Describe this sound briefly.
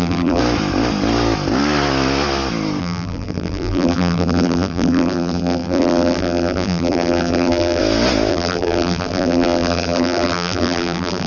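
Dirt bike engine revving up and falling back again and again as the rider works the throttle and gears, with scattered clattering knocks throughout.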